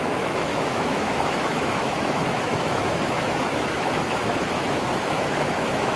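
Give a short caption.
Shallow river water rushing over rocks in a riffle: a steady, even splashing that does not change.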